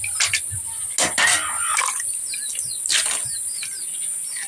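Cauliflower being washed by hand in a vessel of water: several sharp knocks and a short splashing rush about one and a half seconds in. Under it runs a steady high chirring of insects, with small bird chirps.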